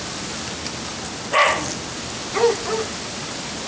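A short, loud animal call about one and a half seconds in, then two fainter, shorter calls about a second later, over a steady background hiss.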